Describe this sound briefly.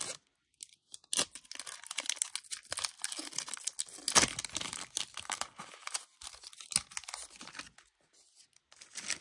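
A trading card pack's clear plastic wrapper being torn open and crinkled.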